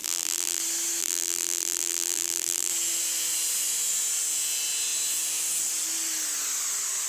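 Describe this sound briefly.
Handheld electric angle grinder with an abrasive disc running at full speed on a PVC pipe elbow: a steady high whine with a hissing grind.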